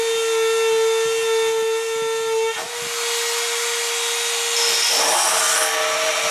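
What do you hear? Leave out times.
Dremel rotary tool with a tile bit spinning up and running at a steady high-pitched whine while it drills into a piece of ceramic tile, with rougher grinding several times as the bit bears into the tile. The bit makes slow progress, only just getting a hole started.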